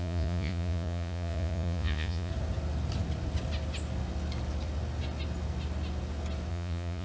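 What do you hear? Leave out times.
Small wild birds calling at backyard feeders.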